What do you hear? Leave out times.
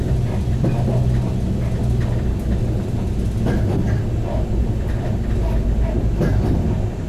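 Pesa 218Mc diesel railcar running along the line, heard from inside: a steady low diesel engine drone over wheel-on-rail rumble, with scattered clicks and rattles.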